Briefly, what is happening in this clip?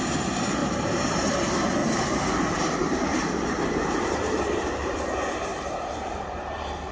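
Passenger aircraft's engines running loud as the plane passes, with whining tones that slowly bend in pitch over a broad rush.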